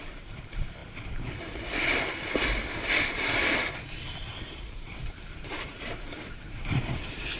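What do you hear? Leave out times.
Wind rumbling on an action camera's microphone while skiing downhill, with the hiss of skis scraping over packed snow that grows louder in three bursts as the skier turns.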